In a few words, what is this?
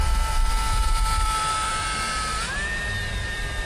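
RC plane motor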